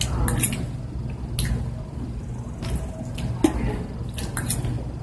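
Eating sounds: a string of short, wet smacks and clicks in small clusters, about a second apart.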